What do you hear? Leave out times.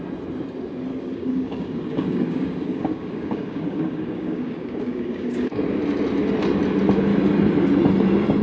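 Steam locomotive hauling a passenger train as it approaches and passes, its exhaust chuffing in quick even beats that grow louder and faster.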